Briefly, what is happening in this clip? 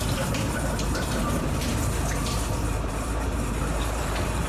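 Tap water running to fill the water bath of a yogurt maker.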